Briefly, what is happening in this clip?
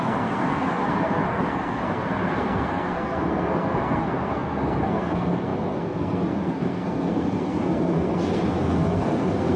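Tram running along street track, heard from on board as a steady rumble.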